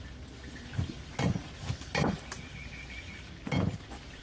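Kitchen knives and a cleaver striking thick wooden chopping blocks while chopping garlic, green pepper and pineapple, giving a few sharp, irregularly spaced knocks.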